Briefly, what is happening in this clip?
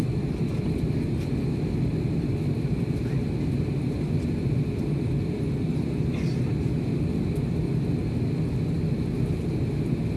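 Steady cabin noise of a jet airliner climbing after takeoff: the low, even rumble of the wing-mounted engines and the airflow, heard inside the cabin from a seat over the wing.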